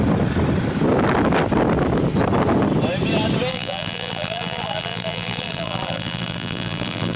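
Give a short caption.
Police motorcycles riding past in a convoy, their engines running.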